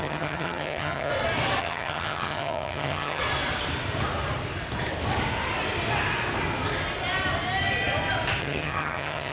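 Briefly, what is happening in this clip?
Basketball being dribbled and bouncing on a gym's hardwood floor, against a steady din of overlapping spectator and player voices in the hall.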